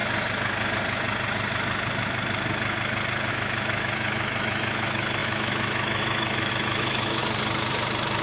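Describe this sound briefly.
John Deere 482C forklift's diesel engine running steadily at idle.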